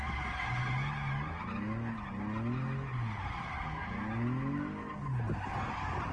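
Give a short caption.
Nissan 350Z's V6 engine revving up and down over and over as the car is drifted through a figure eight, heard from inside the cabin. The rear tyres squeal throughout as they break loose.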